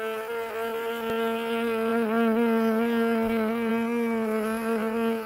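Honeybee buzzing in flight, a steady hum that wavers slightly in pitch.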